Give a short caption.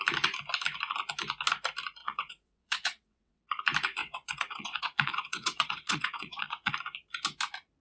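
Typing on a computer keyboard.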